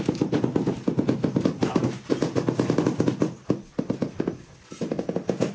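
Rubber mallet tapping a ceramic plank tile down into its mortar bed: quick dull knocks, about eight a second, in runs broken by short pauses, with a longer gap a little past the middle.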